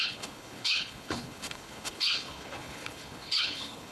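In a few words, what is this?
animal call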